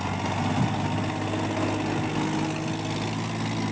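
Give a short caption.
Swaraj tractor's diesel engine running steadily under load while it pulls a rotary tiller through the soil.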